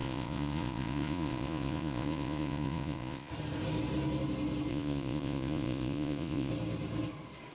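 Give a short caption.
Car engine and exhaust running at a steady drone, its pitch drifting slowly up and down.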